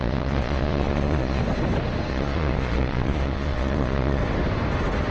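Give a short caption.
Steady wind rush on the microphone over the 2023 Suzuki Access 125 scooter's single-cylinder engine running flat out at about 100 km/h, its top speed.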